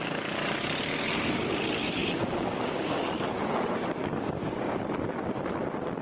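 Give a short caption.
Motorcycle being ridden at speed: its engine runs under a steady rush of wind buffeting the microphone.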